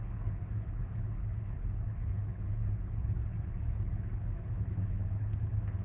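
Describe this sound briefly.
Caterpillar E-series excavator's diesel engine idling steadily, heard from inside the cab as an even low rumble.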